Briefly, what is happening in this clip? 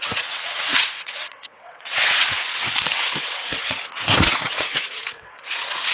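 Hands rummaging through dry mulch, pine needles and soil around sweet potato vines: irregular crackling rustles and scrapes.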